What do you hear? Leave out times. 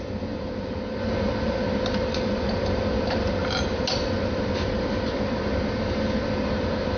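MIG welder arc crackling in two bursts.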